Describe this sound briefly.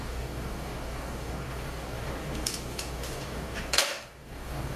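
Irregular light metallic clicks and scrapes of a pick tool prying at a steel snap ring in its groove inside a 41TE automatic transmission case, over a steady low shop hum.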